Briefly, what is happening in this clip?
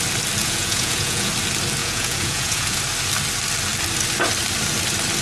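Chopped onion and spring onion sautéing in hot oil in a nonstick frying pan, a steady sizzle with the scrape of a wooden spatula stirring.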